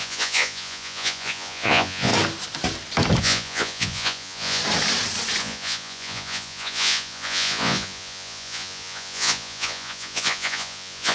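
Plywood sheets being slid off a stack on a trailer and handled: irregular wooden scraping, knocks and thumps, with a few longer sliding scrapes in the middle.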